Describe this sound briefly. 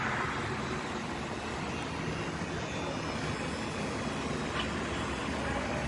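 Steady traffic noise of buses and other vehicles.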